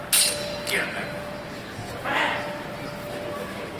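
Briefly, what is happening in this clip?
Longswords striking in a sparring exchange.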